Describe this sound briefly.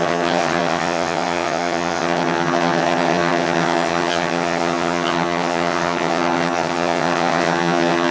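Water rushing and churning as it pours out through the bottom sluices of closed lock gates into the channel below, a steady, unbroken rush: the lock chamber is being emptied to lower a boat.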